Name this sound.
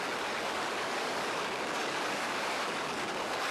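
freefall wind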